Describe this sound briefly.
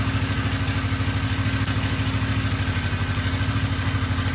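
Snowmobile engine idling steadily, a low, even pulse.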